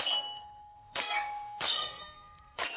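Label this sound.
pistol gunshots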